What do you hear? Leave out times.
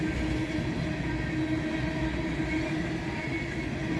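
Freight train cars (tank cars and covered hoppers) rolling past at close range: a steady, loud rumble and clatter of steel wheels on rail, with a steady ringing tone running over it.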